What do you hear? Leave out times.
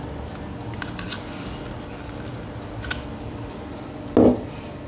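Scattered faint clicks and taps from handling a portable speaker's small parts and tools while it is taken apart.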